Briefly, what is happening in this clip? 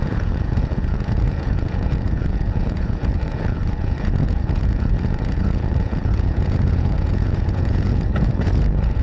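Loud, steady wind and road rumble on the microphone of a camera mounted on a recumbent bicycle riding fast along a paved road.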